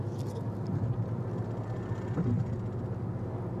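Steady low hum of a car driving, heard from inside the cabin.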